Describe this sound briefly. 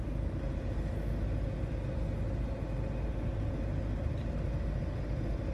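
Steady low rumble of ship's engines and machinery, with a constant hum over it and no change in level.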